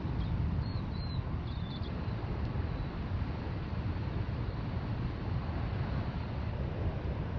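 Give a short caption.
Steady outdoor roar of wind buffeting the microphone, with a heavy low rumble that gets louder in two steps.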